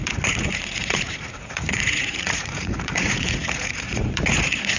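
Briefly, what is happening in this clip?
Roller skis rolling on an asphalt path, a steady rolling noise.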